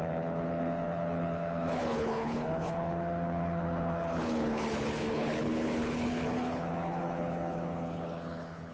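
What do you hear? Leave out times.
Engine of a GX Commercial Big Bear BBC72 wood chipper running at speed.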